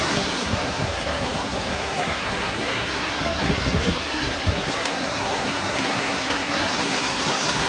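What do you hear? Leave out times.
Small surf breaking and washing up the sand in a steady rush that swells and eases.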